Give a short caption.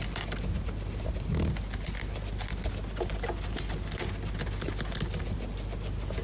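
Guinea pigs chewing and tearing at a lettuce leaf: a quiet, continuous run of small crisp crunches and clicks.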